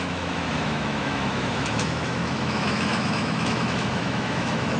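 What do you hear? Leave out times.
Pulling engines at full throttle. First a pulling tractor's dense rumble.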